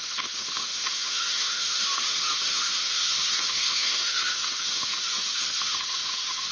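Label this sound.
boat spray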